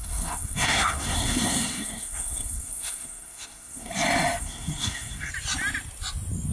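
Animal calls from a lioness clamped onto a blue wildebeest's throat, in several loud outbursts. A few short high chirps come about five and a half seconds in.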